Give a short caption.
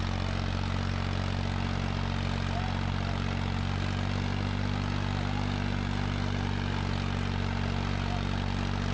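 Farmtrac tractor's diesel engine running steadily and loudly while dragging a two-row disc harrow in a pulling competition.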